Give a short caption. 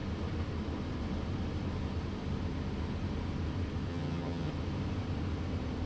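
Cat next-generation excavator's diesel engine and hydraulics running steadily under load, heard from inside the cab, while the boom and stick cycle automatically through a calibration pass.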